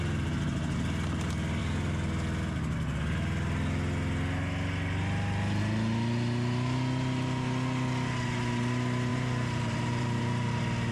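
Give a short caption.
Vehicle engine running under way.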